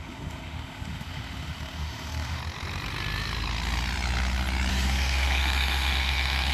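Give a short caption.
Single-engine light aircraft's piston engine and propeller running at low taxi power, a steady drone.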